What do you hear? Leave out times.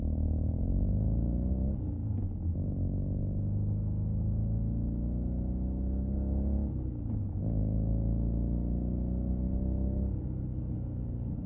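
BMW R nineT Scrambler's boxer twin running through an Akrapovic exhaust as the bike pulls away and rides on. The engine pitch climbs and drops back at each upshift, levels off while cruising.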